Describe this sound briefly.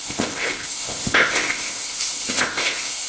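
Kitchen knife chopping a red bell pepper on a cutting board.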